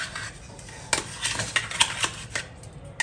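Spoon or spatula scraping and tapping against a glass mixing bowl while cake batter is mixed, with a run of sharp knocks in the second half.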